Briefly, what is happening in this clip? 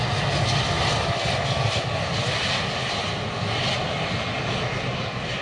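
Nippon Cargo Airlines Boeing 747 freighter's four jet engines on landing approach.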